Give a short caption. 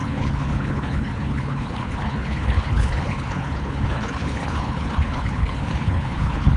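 Swollen, muddy floodwater in a stream rushing and churning steadily.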